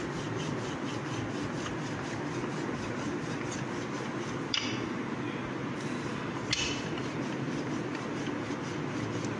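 Wooden rolling pin rolling paratha dough back and forth on a marble countertop: a steady rubbing, with two sharp knocks about five and seven seconds in.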